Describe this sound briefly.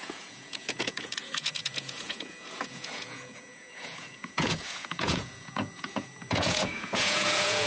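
Toyota Corolla's door window switches clicking and knocking as they are worked.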